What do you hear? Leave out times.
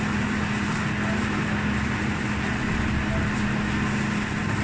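Steady background hum with an even hiss, like a fan or motor running, unchanging throughout.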